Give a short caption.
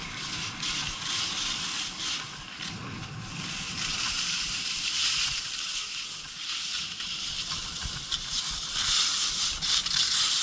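Skis running and turning on hard-packed, scraped snow: the edges scrape and hiss.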